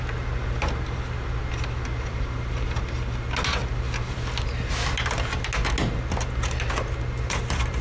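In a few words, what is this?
plastic handling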